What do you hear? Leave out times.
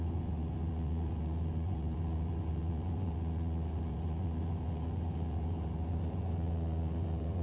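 Cessna 172's four-cylinder piston engine and propeller droning steadily at climb power, heard inside the cabin. The pitch holds steady.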